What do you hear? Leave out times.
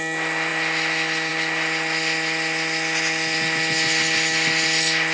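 Master Airbrush G22 gravity-feed airbrush spraying paint with a hiss, over the even hum of a small air compressor.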